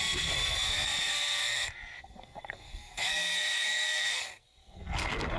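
Hydraulic chainsaw cutting through an old wooden piling underwater: a high whine that runs for about two seconds, eases off, then comes back for about a second and a half. A short rushing burst follows near the end.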